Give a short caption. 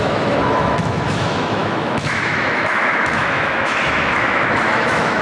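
Basketballs bouncing on a sports-hall floor as players dribble and shoot, with scattered thuds at irregular moments.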